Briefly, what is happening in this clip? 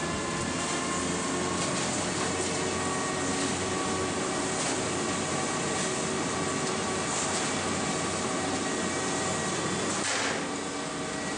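A rotary-drum garbage truck's packing mechanism running, with a steady whine over the engine held at raised revs.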